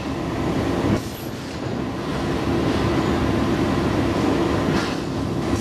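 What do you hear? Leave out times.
Welded steel pipe mill running.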